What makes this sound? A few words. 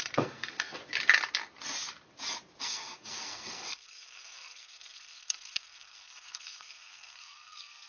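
spray can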